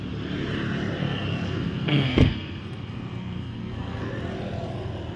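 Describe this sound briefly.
Toyota Fortuner SUV engine idling with a steady low hum.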